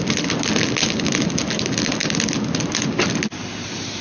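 Blazing wood campfire crackling and popping with many sharp snaps. The crackling stops suddenly about three and a half seconds in, leaving a quieter steady hiss.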